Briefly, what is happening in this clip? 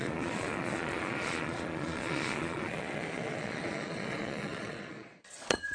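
Hand torch fed from an LPG cylinder, its flame burning steadily as it singes the hair off cow's feet.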